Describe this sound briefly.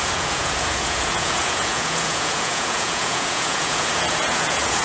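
Steady rain falling, an even hiss without let-up.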